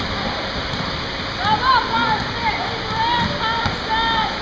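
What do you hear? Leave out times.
Indoor basketball game.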